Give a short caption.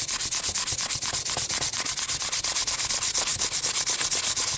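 Sandpaper rubbed by hand over a new wooden sickle handle: a steady scratchy hiss of quick back-and-forth strokes, broken by three or four short pauses.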